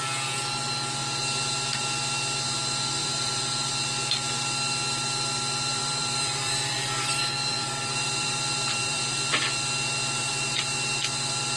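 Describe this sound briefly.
Table saw motor running steadily, with about five short crosscuts through small wooden pieces. Each cut brings a brief rasping hiss and a slight sag in the motor's pitch. Light knocks of wood on the saw table come between the cuts.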